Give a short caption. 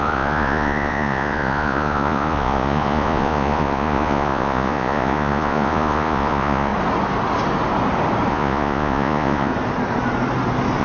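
Steady city traffic noise.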